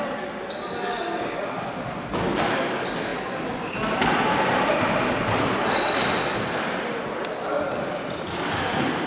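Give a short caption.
Sounds of an indoor floorball game echoing in a large sports hall: players' shouts and calls scattered throughout, with frequent sharp knocks of sticks and the plastic ball against the wooden floor.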